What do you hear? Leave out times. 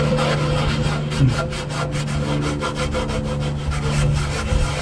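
A cloth rag rubbing back and forth over the painted sheet-metal shroud of an old Briggs & Stratton engine, in quick repeated wiping strokes, over a faint steady hum.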